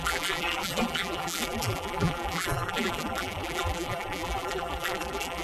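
Irregular clicks and light knocks from a camera tripod being raised and adjusted, some coming in quick clusters.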